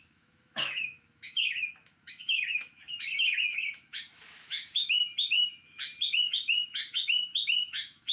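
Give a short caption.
Caged birds calling.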